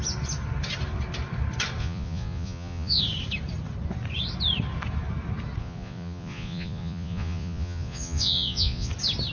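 Small birds chirping in short, high calls that slide down or up in pitch, in clusters about three seconds in, near five seconds, and again from about eight to nine and a half seconds. Under them is a low steady rumble with a few light clicks.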